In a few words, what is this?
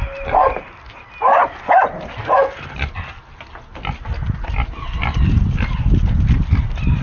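pig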